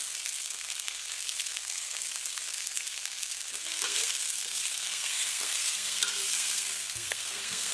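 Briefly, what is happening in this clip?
Chicken frying and sizzling in a steel kadai over a wood fire, stirred with a metal slotted spoon.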